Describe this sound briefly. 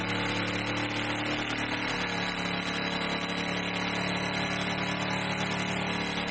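Electric power saw running steadily as it cuts through a countertop along a traced outline for an oven opening.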